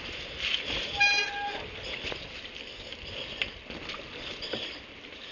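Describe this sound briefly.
Mountain bike rattling and rolling down a wet, rocky trail.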